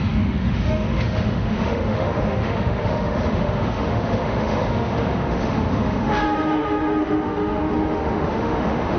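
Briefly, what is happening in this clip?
Budd R32 subway train rumbling and clattering along the rails as it approaches and runs through an underground station.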